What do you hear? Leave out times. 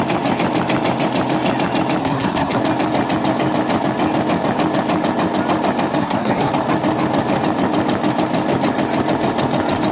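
Brother SE425 computerized embroidery machine stitching out a design, its needle running in a rapid, even rhythm of stitches that holds steady throughout.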